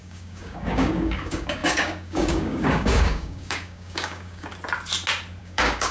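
Handling noise on a kitchen worktop: rustling and knocking as items are moved about, with one louder thump about two and a half seconds in and a few sharp clicks near the end.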